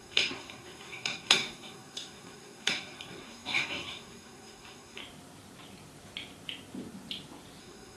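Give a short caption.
A metal fork clinking and scraping against a ceramic bowl while eating, in irregular sharp clicks.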